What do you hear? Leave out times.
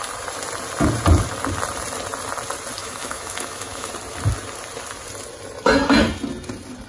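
Egg and tomato frittata sizzling steadily in a non-stick frying pan, with a few knocks and clatters as the pan is handled.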